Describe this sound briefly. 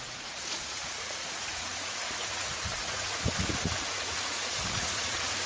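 Backyard pond waterfall splashing steadily as water tumbles over stacked boulders into the pond.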